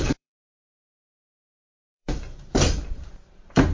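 A heavy thud of a punch landing and a man hitting the floor, cut off at once into about two seconds of total silence. Room noise then comes back with two sharp knocks.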